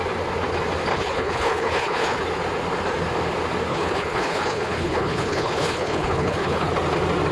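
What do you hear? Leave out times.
Shantui SD22F crawler bulldozer working: its diesel engine running steadily under load, with the steel tracks clanking and rattling as it moves.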